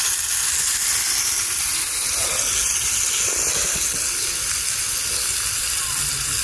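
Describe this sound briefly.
A minced-meat burger patty sizzling in a frying pan on a portable gas camping stove.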